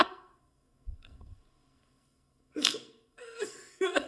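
A man laughing hard in sharp, breathy bursts with pauses between them, picking up into quicker laughter near the end. A soft low thump comes about a second in.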